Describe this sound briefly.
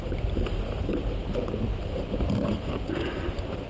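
A fillet knife cutting a sturgeon steak in two on an OSB board: a few soft taps and cuts, over a steady low rumble.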